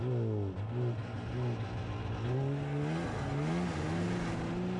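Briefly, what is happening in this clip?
Snowmobile engine running under way, its pitch rising and falling as the throttle opens and closes.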